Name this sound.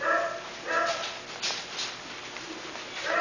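dog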